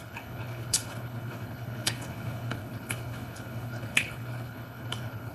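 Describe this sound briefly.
Close-up chewing of crunchy cucumber slices and celery with dip: scattered short, sharp crunches, over a steady low hum.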